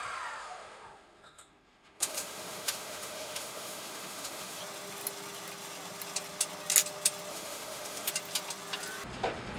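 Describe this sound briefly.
Mini lathe spinning a hole saw through a thin-wall mild steel tube.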